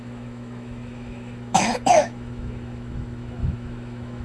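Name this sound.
cough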